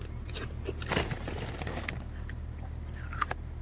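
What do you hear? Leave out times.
A person chewing and biting a crunchy snack, with irregular small crunches and clicks.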